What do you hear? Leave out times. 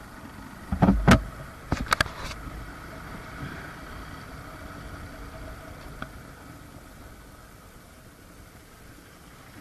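Suzuki Gixxer's single-cylinder engine running steadily at low road speed on a rough road.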